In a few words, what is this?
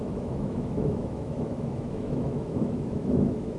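thunder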